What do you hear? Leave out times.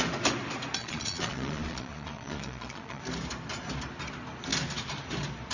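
Steel rod bending machine running: a steady motor hum and the rod rattling through the straightening rollers, broken by sharp clicks and knocks from the bending head as it bends the rod.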